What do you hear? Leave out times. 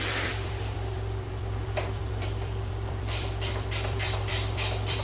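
Hand ratchet wrench working a bolt on an ATV's front suspension: a few scrapes and knocks of the tool.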